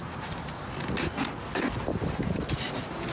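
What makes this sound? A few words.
inner fender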